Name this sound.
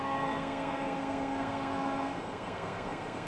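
horn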